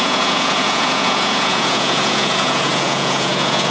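John Deere 4020 tractor's inline six-cylinder engine running steadily at idle speed, heard from inside the cab.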